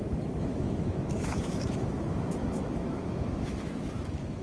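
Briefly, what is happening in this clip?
Steady low rumble of wind buffeting the microphone, with a few short scrapes of sand and pebbles as a plastic toy is dug out of the sand by hand.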